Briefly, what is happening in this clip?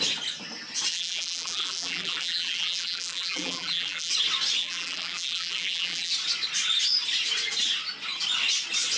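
Budgerigars chirping continuously, with many short calls overlapping.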